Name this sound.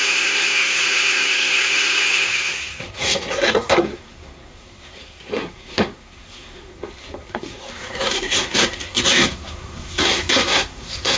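rotary tool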